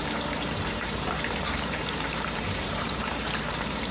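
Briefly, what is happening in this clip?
Browned onions and raw chicken pieces sizzling in hot oil in a nonstick wok over a high gas flame.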